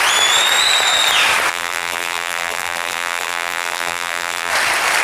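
Large audience applauding steadily, with a high, steady whistle cutting through for about a second near the start.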